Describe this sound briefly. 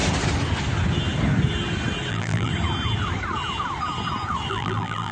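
A car bomb detonating.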